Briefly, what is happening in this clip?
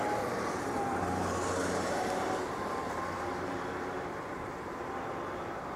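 JR West electric commuter train moving slowly, its motors whining as several steady tones over a low rumble.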